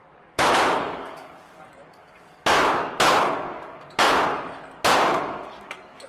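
Six gunshots fired at an indoor shooting range at an uneven pace, each ringing out with a long echo off the range walls.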